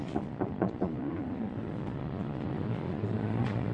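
Mercedes-Benz Citaro C2 city bus idling at a stop, with a few sharp knocks in the first second. About three seconds in, a steadier, stronger low hum comes in.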